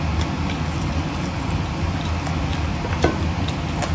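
Chewing and mouth clicks of someone eating a buffalo chicken wing, small scattered clicks over a steady low hum, with one sharper click about three seconds in.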